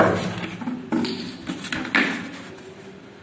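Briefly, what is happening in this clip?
A few scattered clicks and knocks from a plastic bottle of turpentine being handled and its cap unscrewed, ready to pour into a pot of enamel paint.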